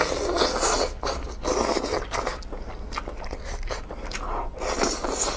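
Close-up eating sounds: biting into a roast chicken leg, then tearing the tender meat and skin apart by hand and chewing, a dense run of wet crackles and clicks.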